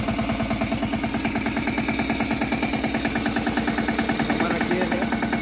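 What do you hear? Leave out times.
The 16 HP single-cylinder water-cooled diesel engine of a DK Champion 160DI mini tractor idles just after starting, with a rapid, even beat of firing pulses.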